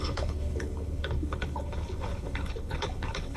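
Metal spoon scraping and tapping against a glass jar and a stainless steel travel mug, a run of light, irregular clicks several times a second, over a low steady hum.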